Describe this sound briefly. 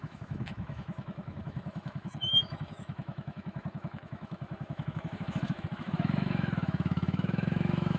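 Small engine, most likely a motorcycle's, running with a rapid even pulsing beat.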